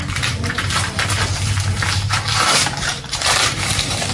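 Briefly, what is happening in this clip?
Toy packaging being opened by hand.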